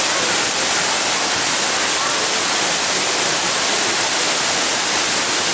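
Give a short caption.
Steady rush of falling water, as from a waterfall, with faint voices underneath.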